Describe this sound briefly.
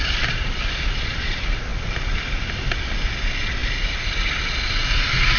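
Axial Yeti SCORE trophy truck, an electric radio-controlled truck, with its motor and drivetrain whining as it drives over snow, heard faint from a distance.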